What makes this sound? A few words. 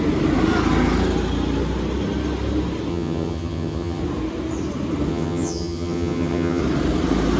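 vehicle engine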